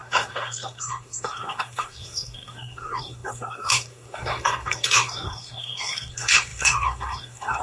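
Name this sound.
utility knife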